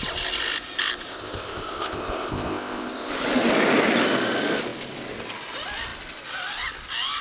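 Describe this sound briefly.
Traxxas X-Maxx electric RC monster truck driving past at speed.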